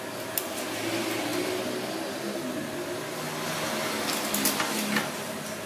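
Steady low hum of a running motor, with a few light metallic clicks from hand tools on the drill-press cutter and piston, heaviest a second or so before the end.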